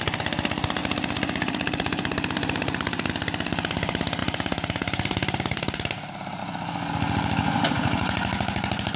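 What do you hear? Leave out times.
Two-wheel walking tractor's single-cylinder diesel engine running under load while ploughing, with a loud, rapid chattering exhaust beat.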